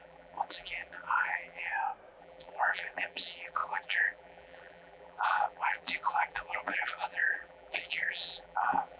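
A person whispering in short phrases with brief pauses, the words not made out.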